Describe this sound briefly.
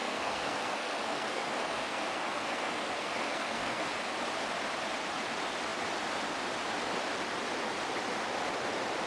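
Mountain river rushing and splashing over boulders in small rapids, a steady loud churning of white water.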